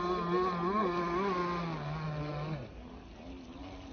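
Gas-powered RC speedboat's small two-stroke engine running at high revs as the boat planes across the water, its pitch wavering twice. A little past halfway the note drops sharply and the engine becomes much quieter.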